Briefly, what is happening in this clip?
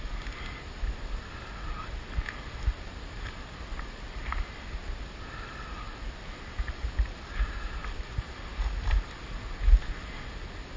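Wind buffeting and handling thumps on a body-worn camera's microphone, uneven and low, over a faint steady river rush, with a few short sharp ticks scattered through.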